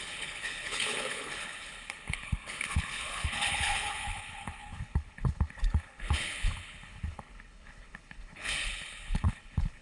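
Irregular thumps and knocks with a few short bouts of hiss, the sounds of a paintball player moving on foot in his gear: footsteps and gear bumping on a hard floor.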